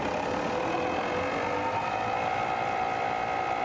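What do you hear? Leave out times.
Servo-driven Flexor 380 2C+ label die-cutting and rewinding machine running up to speed.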